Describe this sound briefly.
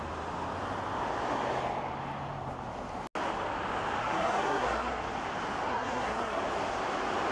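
Street ambience with road traffic: cars running along the street with a steady wash of traffic noise and a low engine hum.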